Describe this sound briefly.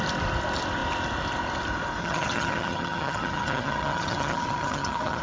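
Boat motor running steadily: an even low rumble with a faint steady whine over it.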